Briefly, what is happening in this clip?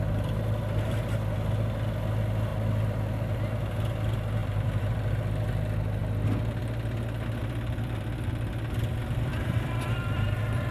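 Diesel engines of a farm tractor and a JCB 3DX backhoe loader running steadily with a low drone as the backhoe works.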